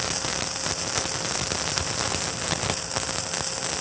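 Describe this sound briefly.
Stick (shielded metal arc) welding with a 7018 electrode on a vertical-up fill pass on steel plate.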